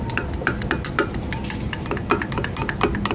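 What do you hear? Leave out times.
Glass stirring rod clinking and tapping against the inside of a glass beaker as melted gelatin is stirred.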